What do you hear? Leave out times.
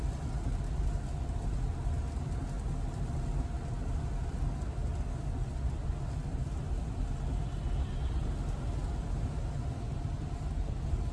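Steady low rumble of road and tyre noise heard inside the cabin of an electric Tesla Model Y at highway speed on a wet road.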